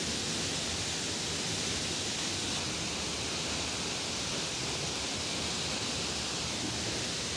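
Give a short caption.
Steady rush of heavy rain and the waterfall's falling water.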